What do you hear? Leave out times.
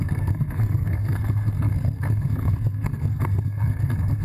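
Steady low rumble of wind buffeting the microphone, with tyre noise and small jolts from a bike riding fast along a rough dirt trail.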